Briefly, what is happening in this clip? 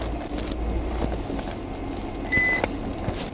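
Steady wind noise and rubbing crackle on a trooper's body microphone.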